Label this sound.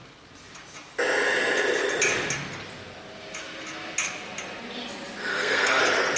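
breathing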